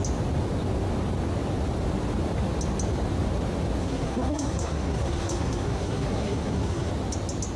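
European robin giving sharp 'tic' alarm calls, short high clicks in twos and threes, about a dozen in all, over a steady low background rumble. The robin is agitated by a person close by.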